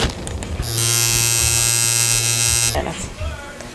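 Tattoo machine buzzing steadily for about two seconds, starting about a second in and cutting off sharply about three seconds in.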